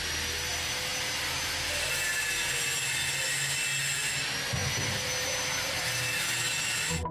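A motor running with a steady whine over a loud rush of air, shifting in level a few times and cutting off suddenly near the end.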